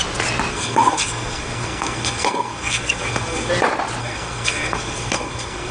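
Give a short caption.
Tennis rackets hitting a ball in a quick rally.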